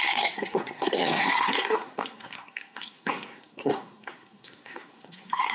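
Close-miked wet chewing of kimchi: squelching mouth sounds near the start and end, with short crunchy clicks between them, the sharpest a little before four seconds in.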